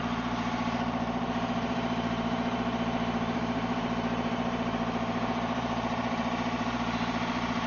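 A river cruiser's inboard diesel engine running steadily as the boat cruises along, a constant hum with a fast, even throb.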